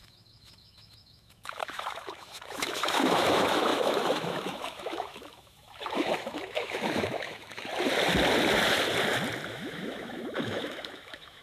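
Lake water splashing as a person wades in through the shallows and then plunges in to swim, in two long bouts of splashing with the biggest splash about eight seconds in; it dies away to small ripples about eleven seconds in.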